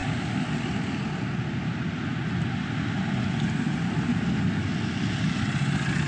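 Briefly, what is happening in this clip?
Street traffic.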